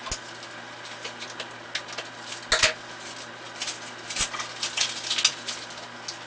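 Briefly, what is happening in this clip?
Handling noise from unboxing: a cardboard mailing box being opened and a stack of thin wood veneer sheets rustling and clattering against a wooden table. It comes as scattered sharp clicks and taps with short rustles, over a low steady hum.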